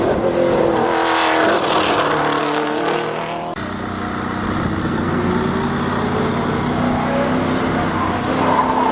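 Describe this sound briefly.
Race car engines revving hard as the cars accelerate past one after another, pitch climbing and dropping through gear changes.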